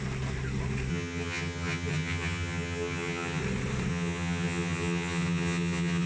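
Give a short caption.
Golden Motor EZ-L03 electric outboard motor running steadily on a small boat, a constant hum with the wash of water over it, growing louder as the boat comes close.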